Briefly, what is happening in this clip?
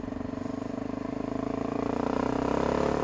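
Honda XR650 single-cylinder engine idling steadily.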